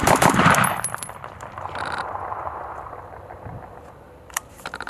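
AR-15 rifle fired in a fast string of shots during the first second, followed by a metallic clang about two seconds in and a few light clicks near the end.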